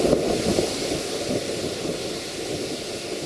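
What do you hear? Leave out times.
Gusty, rumbling wind buffeting the microphone, with irregular low surges over a steady hiss.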